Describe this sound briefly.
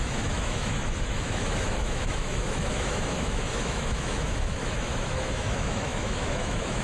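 Heavy ocean surf surging and churning against a rocky shore, a steady rush of whitewater, with wind buffeting the microphone.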